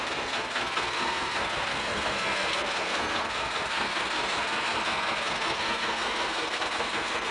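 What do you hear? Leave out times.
Zetor tractor fitted with a Vladimirets two-cylinder air-cooled diesel engine, running steadily with an even low beat of firing strokes.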